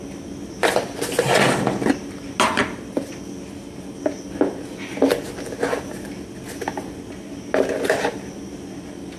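Handling noises: irregular clicks, knocks and rustles as a white plastic container is picked up and handled, with a longer cluster about a second in and another near the end.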